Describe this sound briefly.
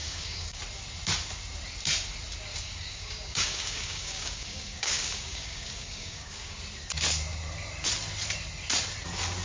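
Machete cutting saplings and undergrowth: about ten sharp chops at uneven intervals.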